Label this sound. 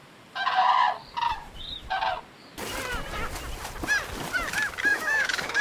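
crane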